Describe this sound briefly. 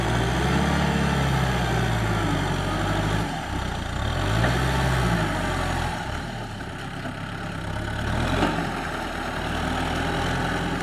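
Kubota M6040SU tractor's four-cylinder diesel engine working under load as it pushes mud with its front blade.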